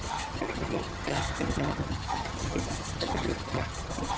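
Pliers gripping and turning the lens fixation ring on a small FPV camera, making irregular small clicks and scrapes, with one sharper click about 1.1 seconds in.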